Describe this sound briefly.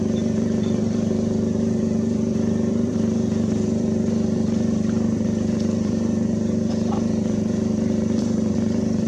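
A steady mechanical hum, like an engine or motor running at a constant idle, holding the same few low tones throughout.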